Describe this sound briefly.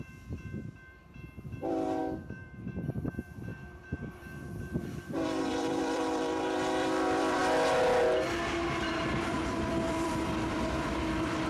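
Grade-crossing warning bell ringing steadily as an approaching BNSF freight train, led by ES44C4 locomotives, sounds its horn.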